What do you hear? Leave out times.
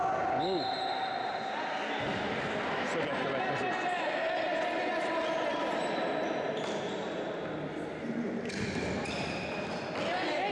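Sports shoes squeaking repeatedly on a sports-hall floor during an indoor football game: many short, high squeals come one after another. The ball is kicked and bounces, and players' voices are heard, all echoing in the large hall.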